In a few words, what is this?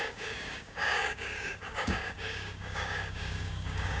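breathing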